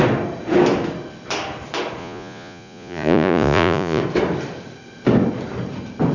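Loose replacement steel quarter panel being pushed and shifted by hand against a 1970 El Camino's body while it is test-fitted: about half a dozen sharp sheet-metal knocks, each followed by a short ringing rattle.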